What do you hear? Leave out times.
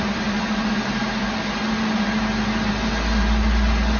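Cooling fans of rack-mounted network switches and servers running steadily: a constant whir with a strong low hum.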